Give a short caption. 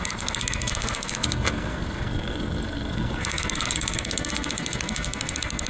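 Fishing reel clicking in a rapid, steady ticking while line is reeled in on a hooked striped bass.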